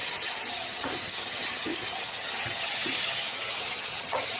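Eggplant slices sizzling steadily as they fry in oil in a pan, with a few light knocks of a plastic spatula against the pan.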